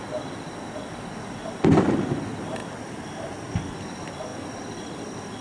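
Aerial firework shell bursting with one loud boom about one and a half seconds in, its rumble dying away over about a second. Fainter single thumps come before and after.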